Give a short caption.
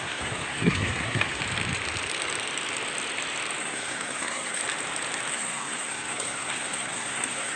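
Heavy rain falling steadily: an even, dense hiss.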